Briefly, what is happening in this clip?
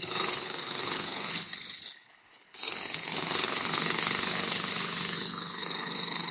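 Electric demolition hammers (breakers) running, their chisel bits chipping up old clay roof tiles.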